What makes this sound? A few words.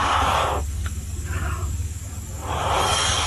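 blowing through straw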